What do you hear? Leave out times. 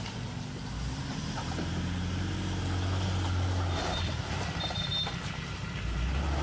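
Diesel engines of heavy earthmoving machinery running and working under changing load.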